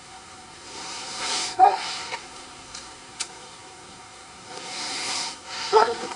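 A dog barking twice, about four seconds apart; each short bark comes after a swell of hissing noise.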